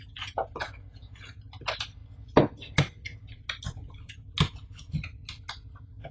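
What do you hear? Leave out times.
Hands handling unboxing packaging on a table: a coiled USB cable being set down and a white cardboard box insert picked up and placed, giving an uneven series of light taps, clicks and rustles.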